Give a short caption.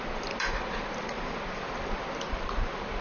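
Eating sounds with a metal spoon clicking against a glass curry bowl.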